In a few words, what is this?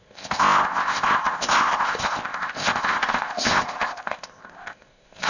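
meat grinder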